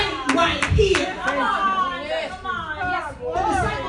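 Hand clapping, about three claps a second, that stops about a second in, followed by a voice over a microphone calling out with no words the recogniser could catch.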